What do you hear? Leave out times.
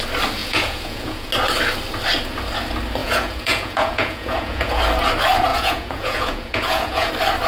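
Steel ladle stirring and scraping a thick red curry paste mixed with coconut milk around a non-stick kadai, with a few sharp clinks of the ladle against the pan.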